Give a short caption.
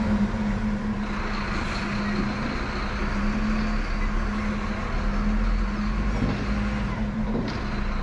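Road traffic on a city street: engines of passing cars and buses running in a steady rumble.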